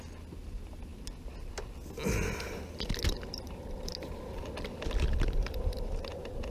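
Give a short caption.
Close handling noises as a freshly caught crappie is grabbed by the line and unhooked by hand: scattered clicks and scrapes.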